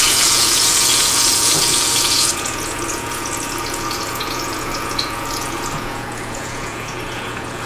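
Ribeye steak sizzling in hot fat in a cast-iron skillet. The sizzle softens about two and a half seconds in as the steak is lifted out of the pan, and a few light knocks come near the end.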